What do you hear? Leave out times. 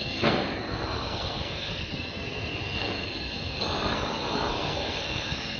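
Steady jet noise inside an F-16 fighter's cockpit in flight.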